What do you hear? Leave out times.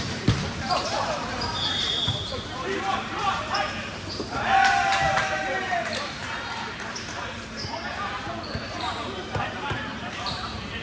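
Indoor volleyball gym din: players' shouts and chatter over repeated slaps of hands hitting the ball and balls bouncing on the court floor.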